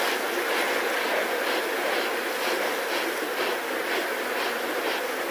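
African lions breathing close to the microphone, a steady rhythm of about two breaths a second over a constant hiss.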